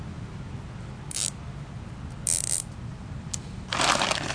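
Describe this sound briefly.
A clear plastic bag of white nylon zip ties crinkling and rustling as hands dig into it and pull out a bundle of ties.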